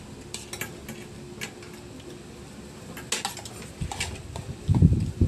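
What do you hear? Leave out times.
Forks and spoons clinking and scraping against ceramic plates as two people eat, in scattered irregular taps.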